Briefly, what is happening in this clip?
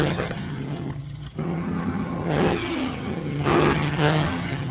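Motocross dirt bike engines revving hard and backing off the throttle over a series of short clips.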